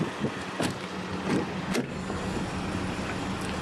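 Three short, sharp clicks, about a second in, at about one and a half seconds and just before two seconds, over a steady low hum.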